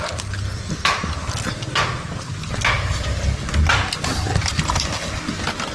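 Scattered sharp clicks and light knocks, roughly one a second, of bowls and utensils being handled during a shared meal, over a low rumbling background.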